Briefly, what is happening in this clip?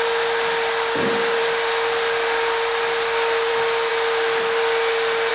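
Steady whirring noise with a constant mid-pitched hum underneath, running without a break like an electric motor.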